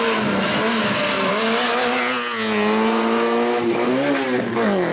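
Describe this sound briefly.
Peugeot 106 race car's engine revving hard and falling back again and again through the slalom.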